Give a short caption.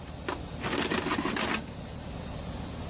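Seasoning shaker shaken over halved lobster on a metal sheet pan, rattling in short rapid bursts.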